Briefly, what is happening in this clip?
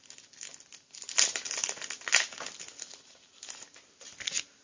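Crinkly plastic wrapper being handled and crumpled, in bursts.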